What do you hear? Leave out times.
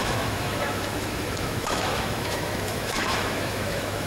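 Badminton rackets striking the shuttlecock in a rally.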